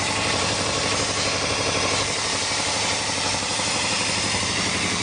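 1987 Chevrolet pickup's engine idling roughly and shaking as it misfires, with a big sucking sound from the open intake, which has no air cleaner fitted.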